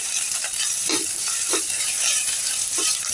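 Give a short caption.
Oil sizzling steadily in a pan as garlic, chilli and whole spices fry.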